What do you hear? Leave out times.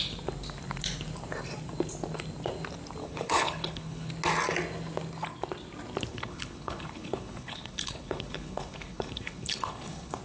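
Close-up eating sounds of soft chocolate pudding with vanilla custard: wet mouth smacking and chewing, with scattered sharp clicks, some from the metal spoon tapping and scraping the plate.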